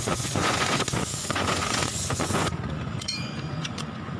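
Impact wrench hammering on a wheel lug nut of a light truck, a loud, fast rattling that stops suddenly a little over halfway through. A low steady hum carries on after it, with a brief high squeal.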